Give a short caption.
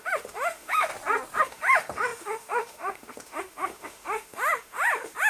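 Newborn Australian Shepherd puppies squeaking and whimpering: many short, high calls that rise and fall, several puppies at once.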